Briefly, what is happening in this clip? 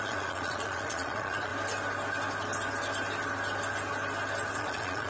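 Aquarium sponge filters and an air line bubbling: a steady stream of air bubbles breaking at the water surface over a steady low hum.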